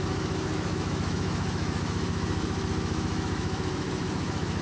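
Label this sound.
tow tractor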